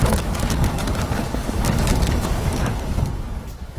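Road and engine rumble inside the cabin of a moving 2017 Honda Civic, a steady low noise with scattered light ticks.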